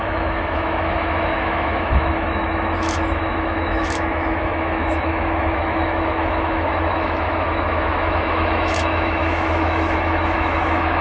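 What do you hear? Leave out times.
Jet engines of a distant airliner moving on the airfield.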